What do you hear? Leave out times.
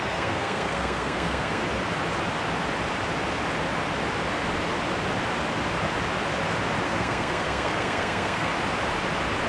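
Steady thunderstorm rain falling: an even, unbroken hiss with no thunderclaps.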